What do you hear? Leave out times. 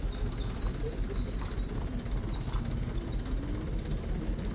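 A truck's diesel engine running steadily as the truck pulls away over a rough gravel road.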